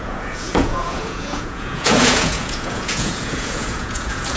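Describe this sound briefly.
Desk handling noises while a trading card is being put into a new top loader.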